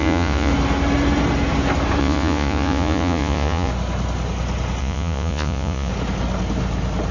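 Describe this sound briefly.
Komatsu D20P crawler bulldozer's diesel engine running steadily while the dozer works soil.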